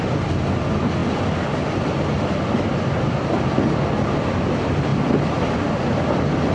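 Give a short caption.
Narrow-gauge steam train running, heard from an open coach: a steady rumble and clatter of the carriages' wheels on the rails, with no pauses.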